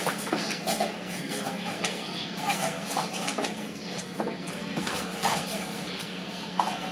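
Two corgis moving about and licking on a tiled kitchen floor: scattered small clicks and scuffs, over a steady low hum.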